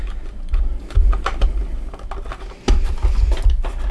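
Portable transistor radio's case being pried apart by hand: scattered sharp clicks and dull knocks as the case halves are worked against whatever is still holding them, the sharpest click a little before three seconds in.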